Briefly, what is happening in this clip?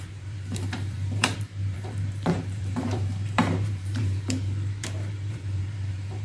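Frying pan of crab and vegetables simmering in coconut milk, with irregular light clicks and ticks over a steady low hum.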